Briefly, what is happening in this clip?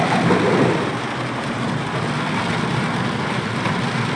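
Steady noise inside a car's cabin driving through heavy rain: rain drumming on the windscreen and roof and tyres hissing through water on a flooded road.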